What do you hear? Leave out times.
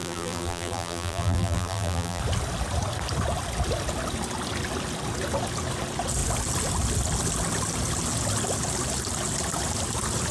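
Garden pond water trickling and bubbling steadily, fed by a small waterfall over stones and a bubbling inlet.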